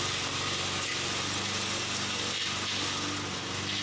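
A steady low motor hum, with three faint brief rustles on top.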